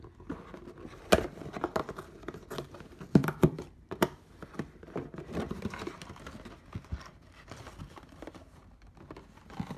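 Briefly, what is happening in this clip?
Cardboard packaging being handled: irregular rustling and crinkling with scattered sharp clicks as the box's tabs and fastenings are bent and pushed through their slots.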